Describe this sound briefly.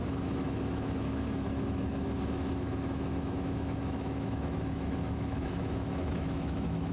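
Cabin noise inside a moving city bus: a steady low rumble of engine and road.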